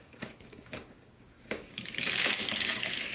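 Hot Wheels car and plastic playset track: a few sharp plastic clicks as the car is released from the top of the track, then a loud rushing noise lasting nearly two seconds as the car runs down into the cold-water tank.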